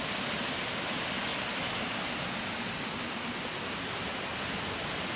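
Small waterfall cascading over stepped rock ledges into a shallow pool: a steady, even rush of falling water.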